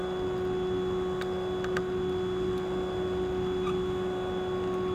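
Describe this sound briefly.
Electric motor humming steadily.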